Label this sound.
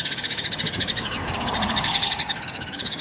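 birds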